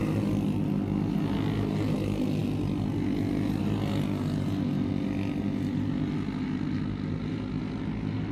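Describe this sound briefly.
Several racing go-kart engines running together, their pitch rising and falling as the karts pass and accelerate through the turn.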